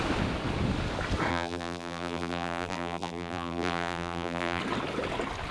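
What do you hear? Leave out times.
Surf breaking and washing over the bow of a fishing kayak as it is launched through the shore break, with wind buffeting the microphone.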